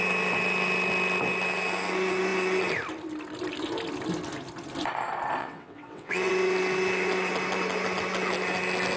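Electric mixer beating butter, powdered sugar, eggs and vanilla into cake batter: a steady motor whine that winds down and stops about two and a half seconds in. It starts again about three seconds later and drops to a lower pitch near the end.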